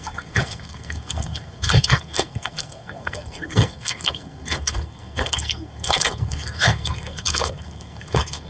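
Footsteps on damp, muddy soil: soft, irregular crunching steps, about two a second, the loudest a little past the middle.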